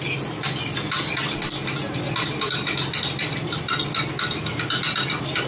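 A spoon clinking against a cooking dish in quick, irregular taps, about three or four a second, as food is stirred or spooned.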